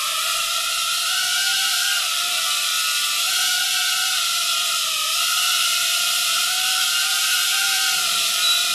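Revell Nano Hex hexacopter's six small DC motors and propellers whining steadily in flight, the pitch wavering slightly up and down as the throttle is adjusted.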